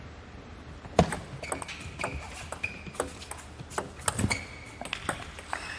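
Table tennis rally: the ball clicking off the rackets and the table in quick succession, starting about half a second in, with short squeaks of shoe soles on the court floor. The clicks stop about five and a half seconds in as the point ends.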